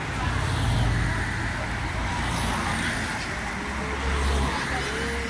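Road traffic: motor vehicles driving past, swelling about half a second in and again near the end, with people's voices faint in the background.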